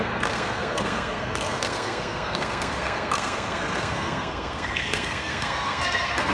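Badminton rackets striking shuttlecocks in an indoor badminton hall: sharp pops at irregular intervals, from this court and the neighbouring ones.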